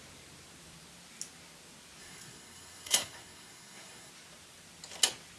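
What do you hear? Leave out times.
A few faint, sharp clicks over a low steady hum.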